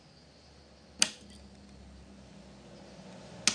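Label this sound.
fluorescent lamp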